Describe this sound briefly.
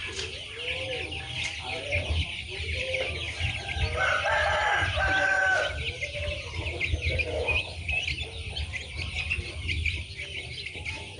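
Young chickens clucking and calling as they feed.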